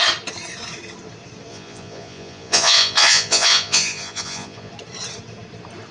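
A metal spoon clinking and scraping against a metal kadai as food is stirred. There is a sharp clatter just after the start, then a quiet stretch, then a quick run of four or five clinks and scrapes about three seconds in.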